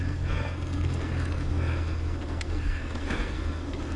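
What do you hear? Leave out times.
Skis carving and scraping over snow at speed, a stroke with each turn, with wind rushing over the microphone.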